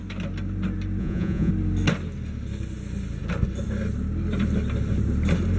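Kobelco SK042 mini excavator's diesel engine running while the boom and bucket are worked. The engine eases off after a sharp clack at the start and gives a knock about two seconds in. Its steady, harder-working note comes back near the end.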